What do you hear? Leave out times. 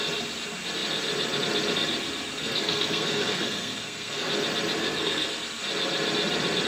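WM210V bench lathe running with a steady hum and a faint whine.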